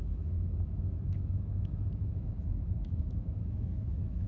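Road noise inside a moving car on a wet road: a steady low rumble of engine and tyres, with a few faint ticks.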